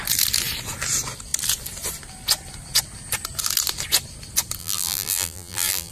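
A person eating boiled crab up close: meat being pulled from the shell and chewed, heard as irregular wet clicks, smacks and crackles.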